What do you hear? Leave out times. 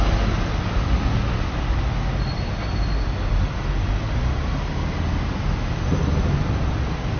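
City road traffic running steadily: a continuous low rumble of engines and tyres from cars, buses and trucks.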